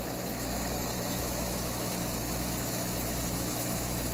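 Steady low mechanical hum with a faint hiss, from the aquarium's running equipment.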